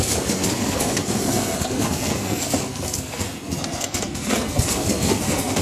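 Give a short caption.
Automatic power-cord crimping machine running: a steady, dense clatter of many quick mechanical clicks and rattles.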